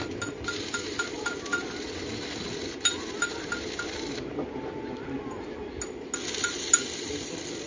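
Electric arc welding on steel reinforcing bar: two bursts of crackling, sizzling arc noise, the first about half a second in lasting some three and a half seconds, the second starting near the two-thirds mark, with a short pause between.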